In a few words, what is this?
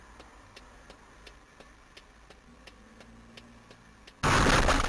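car crash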